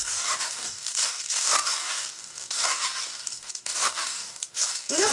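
Crushed decorative glass chips, wet with alcohol ink, stirred with a wooden craft stick in a clear cup: an uneven gritty scraping and crunching of the glass pieces against each other and the cup.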